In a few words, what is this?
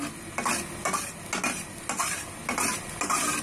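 stirring in wok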